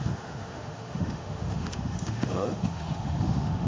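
Hoofbeats of a horse cantering on a sand arena, in a steady rhythm. A brief voice cuts in about halfway.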